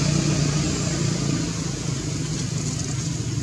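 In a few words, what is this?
vehicle engine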